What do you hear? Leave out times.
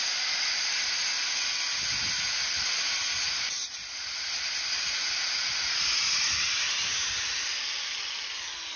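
Corded angle grinder with a cutting disc cutting into the steel of a stripped moped frame: a loud, steady, high-pitched grinding hiss with a whine.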